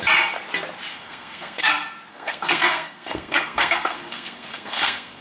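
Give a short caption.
Steel tyre lever clanking and scraping against a steel truck wheel rim as it is worked under the tyre bead to pry the tyre off. The clanks come irregularly.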